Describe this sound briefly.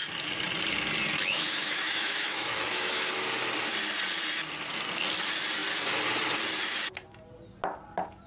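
Electric angle grinder with a sanding disc grinding down a piece of reddish hardwood for a machete handle. The whine sags and recovers in pitch as the work is pressed into the disc.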